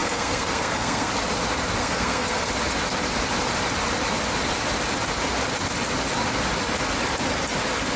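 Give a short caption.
Steady hiss of heavy rain mixed with distant city traffic.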